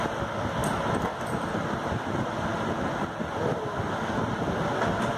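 Steady rushing noise, like air moving over the microphone, with a few faint light taps.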